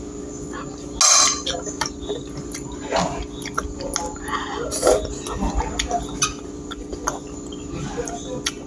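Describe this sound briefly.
Metal fork clinking and scraping against a glass plate, with chewing between the sharp clicks, over a steady low hum.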